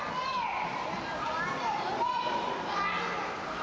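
Children's voices: several young voices talking and calling out at once.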